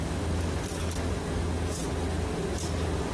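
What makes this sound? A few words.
scissors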